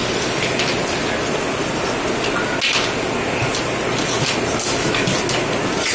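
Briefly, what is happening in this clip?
Sharp, scattered clicks and taps as a Yorkshire terrier puppy plays with dry kibble on a hard floor, over a steady hiss.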